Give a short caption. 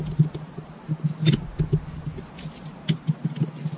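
Screwdriver and small metal parts of a Zenith 30IZ carburettor clicking, tapping and scraping as the carburettor is taken apart by hand on a metal bench top.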